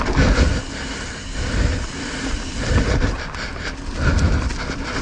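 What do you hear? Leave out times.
A mountain bike being ridden over a rough dirt trail. The tyres rumble steadily and wind rushes on the microphone, while the bike jolts and rattles with irregular thumps as it hits bumps.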